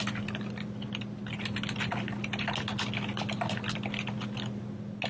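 Typing on a computer keyboard: quick runs of keystrokes with short pauses between words, over a faint steady low hum.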